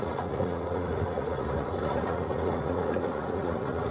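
Steady rumbling noise that runs on evenly, with no distinct events.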